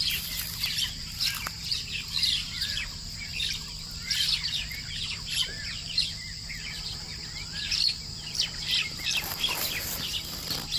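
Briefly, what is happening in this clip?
Small birds chirping and calling, many short chirps throughout, over a steady high whine and a low hum.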